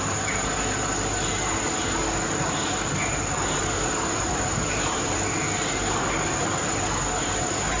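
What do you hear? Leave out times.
Steady, high-pitched outdoor insect chorus.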